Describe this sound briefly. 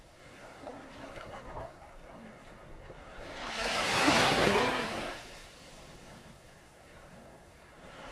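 Baltic Sea surf on a beach.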